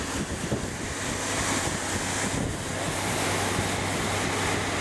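Steady rushing hiss of a ladder truck's aerial nozzle throwing a full water stream, mixed with wind buffeting the microphone, over a steady low hum.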